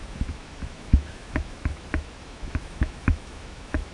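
Camera handling noise: irregular soft clicks and low thumps, a few a second, with a louder knock near the end.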